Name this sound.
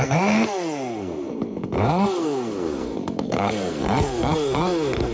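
chainsaw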